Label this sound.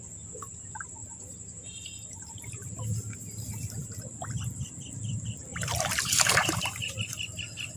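water splashing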